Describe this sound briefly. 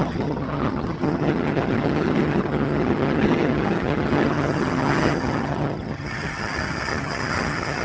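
Wind rushing over the microphone during a downhill ski run, with the hiss of skis sliding on groomed snow.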